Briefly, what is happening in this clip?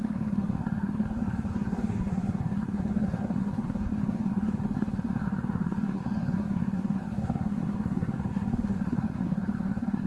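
Small engine on a fishing boat running steadily at a constant speed, an even drone.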